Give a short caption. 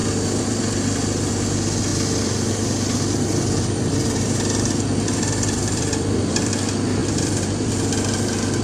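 Laser cutter running while it cuts foam sheet: a steady low machine hum with a constant drone underneath, and a whirring hiss that shifts irregularly as the cutting head moves along the cut lines.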